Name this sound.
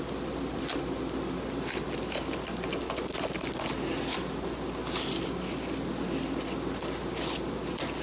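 slime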